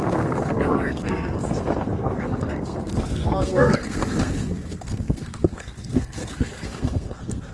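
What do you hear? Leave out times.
Wind buffeting the microphone over the water sounds of paddling a two-person inflatable kayak.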